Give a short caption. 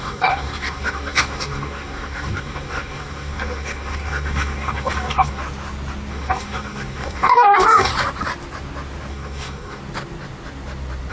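Two dogs play-fighting, panting hard, with scattered sharp clicks and scuffles.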